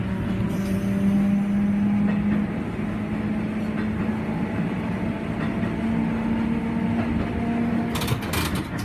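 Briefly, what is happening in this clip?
Okayama Electric Tramway streetcar running along its track, heard from inside the car: a steady low motor hum over the rumble of wheels on rails.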